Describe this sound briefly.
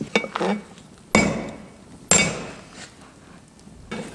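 Hammer blows on hot steel on an anvil. Light clinks of tools being handled come first.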